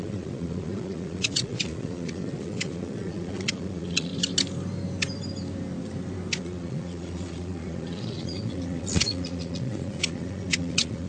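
A steady low engine hum, with many short sharp clicks scattered through it.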